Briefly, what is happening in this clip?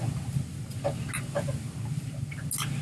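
Scattered soft clicks and taps from a person signing in sign language: hands striking and brushing each other and the body, with small mouth noises, at irregular moments over a steady low hum.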